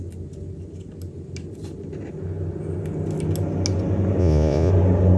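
Light scattered clicks and taps of small parts and tools being handled during a drone teardown, over a low hum that grows louder in the second half.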